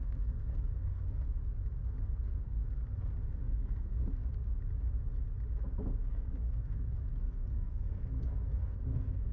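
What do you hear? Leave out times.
Inside a moving Amtrak passenger train car: a steady deep rumble of the train running along the track at speed.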